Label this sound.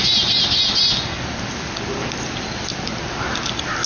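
bird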